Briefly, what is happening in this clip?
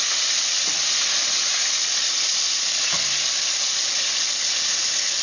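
Small flour-coated fish deep-frying in hot oil in a stainless steel pot: a loud, steady sizzle of bubbling oil. A few light knocks come now and then as a wire skimmer stirs the fish against the pot.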